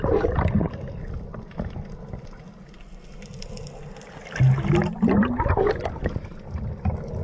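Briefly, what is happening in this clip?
Underwater: a diver's exhaled air bubbling out in four short, loud bursts, the puffs of air used to blow bubble rings, over a steady low underwater background.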